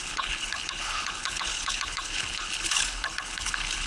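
Bicycle rolling fast along a dirt trail behind a pair of harnessed dogs: irregular sharp clicks and rattles, several a second, over a steady rolling hiss.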